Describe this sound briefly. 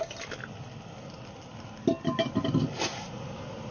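Stainless-steel cooking pot clanking and clinking as it is handled, in two bursts.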